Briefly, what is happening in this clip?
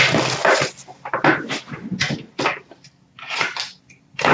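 Cardboard card boxes and paper pack wrappers being handled and opened, a run of short, irregular rustling and scraping noises.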